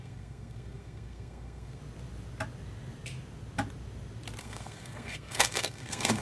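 Two faint clicks, then rustling and crinkling of trading-card packaging being handled, starting about two-thirds of the way in and growing louder near the end.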